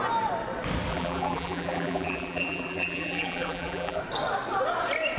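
Voices of players, coaches and spectators calling out during play in an echoing indoor box lacrosse arena, with two dull thumps, about half a second in and near the end.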